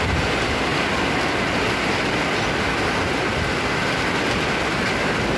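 Heavy rain pouring steadily onto a flooded street, a constant even hiss.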